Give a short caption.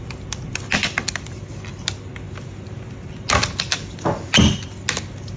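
Snap-in clips of an LCD panel's black frame clicking and snapping loose as the frame is pried off by hand, in irregular sharp clicks.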